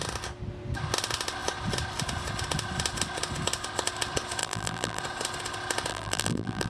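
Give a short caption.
Electric arc welder crackling and sizzling as it welds sheet metal in a car's engine bay. It comes in bursts.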